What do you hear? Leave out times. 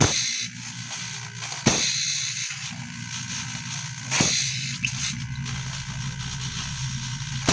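Refrigerator compressor converted into a vacuum pump, running with a steady low hum while air hisses strongly at its open suction or discharge line. Several sharp clicks or knocks come through at intervals.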